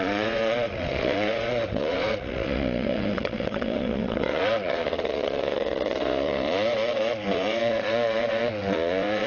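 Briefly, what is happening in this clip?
Honda ATC250R three-wheeler's two-stroke single-cylinder engine revving hard while riding, its pitch climbing and dropping back over and over as the throttle is worked.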